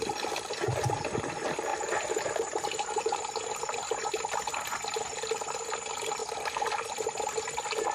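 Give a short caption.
Water running and splashing in a plastic basin as things are washed by hand.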